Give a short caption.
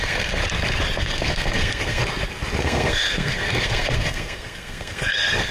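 Wind buffeting the microphone while a Shimano Ocea Jigger conventional reel is cranked against a hooked fish.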